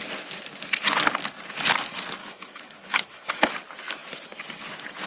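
Gravel and river rocks being scraped and shifted by hand, a crunching, crackling rustle with a couple of sharp clicks about three seconds in.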